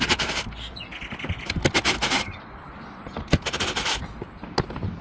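Cordless drill-driver backing out the door speaker's mounting screws in three short bursts of rapid clicking, followed by a few separate sharp clicks as the speaker is worked loose from the door.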